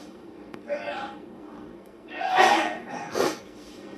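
A man gasping hard in distress from the burn of a Trinidad Scorpion Butch T chilli: a short gasp about a second in, then a long loud gasp a little after two seconds and a shorter one just after.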